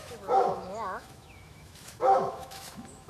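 A muzzled dog whining and moaning in three short, wavering bouts: a protest at wearing the muzzle for the first time.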